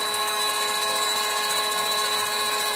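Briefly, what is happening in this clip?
Milling machine with a twist drill cutting into the threaded end of a grade 8 steel bolt: a hissing cutting noise comes and goes in several stretches as the bit is fed in and eased off, over the steady whine of the running spindle.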